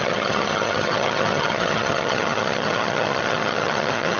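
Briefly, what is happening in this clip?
2005 Ford F-750 bucket truck's engine running with the PTO engaged while its Lift-All boom is lowered.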